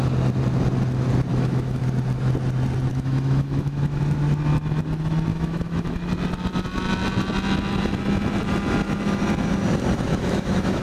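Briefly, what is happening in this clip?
Motorcycle engine running under steady throttle.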